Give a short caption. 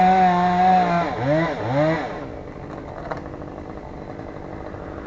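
Chainsaw cutting the top out of a spruce, revved in about a dozen bursts, its pitch climbing and falling with each.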